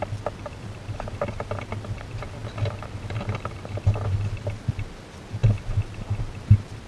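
Hand tools and metal engine parts clinking and rattling irregularly as hands work in a car's engine bay, with two louder knocks near the end.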